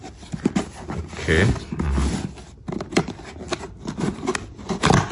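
Hands handling and opening a cardboard product box: scattered rustling and scraping of cardboard, with one sharp knock near the end.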